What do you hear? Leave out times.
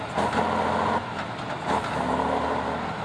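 Large diesel engine of an eight-wheeled off-road trial truck working hard under load.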